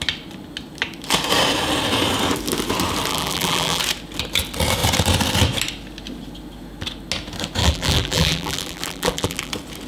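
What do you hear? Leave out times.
Utility knife slitting packing tape and plastic on a cardboard box, with tape tearing, plastic crinkling and cardboard flaps being handled as the box is opened.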